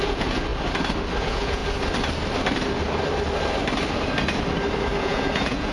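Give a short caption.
Autorack cars of a long freight train rolling past: a steady rumble with the wheels clicking repeatedly over the rail joints.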